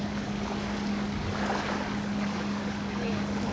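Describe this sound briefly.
Lakeside ambience: wind buffeting the microphone and water lapping, under a steady low hum that holds one pitch throughout, with faint distant voices.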